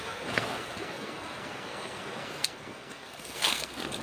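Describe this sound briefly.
Shallow river flowing over stones, a steady rushing.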